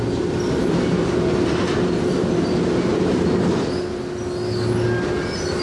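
Sawmill ring debarker and its spiked feed rollers running with a log feeding through: a continuous loud mechanical clatter and metal scraping over a steady hum, the hum growing stronger about two-thirds of the way in.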